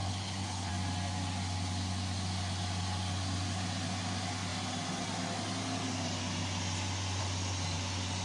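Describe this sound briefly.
Diesel engine of a Tata Hitachi hydraulic excavator running steadily under load as it digs and lifts a bucket of earth.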